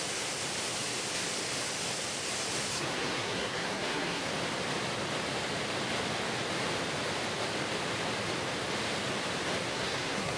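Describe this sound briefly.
A stream in flood rushing over rocks and pouring down a waterfall: a loud, steady rush of white water.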